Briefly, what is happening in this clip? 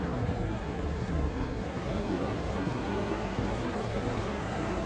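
Ocean surf washing in over a shallow sandy beach: a steady rush of breaking waves and foam, with wind buffeting the microphone.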